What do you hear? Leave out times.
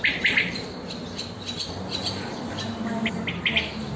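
A songbird chirping.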